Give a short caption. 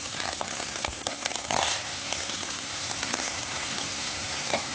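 Chicken hearts and paste sizzling in hot oil in a granite-coated frying pan, with the spatula knocking and scraping against the pan as they are stirred.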